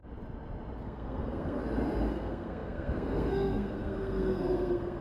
Sound effects > Vehicles
A Tram passes by
Passing, Tram, Tram-stop